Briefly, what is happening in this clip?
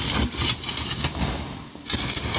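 Metal rake scraping and dragging through loose stony soil in irregular strokes, with gravel rattling and short pauses between strokes.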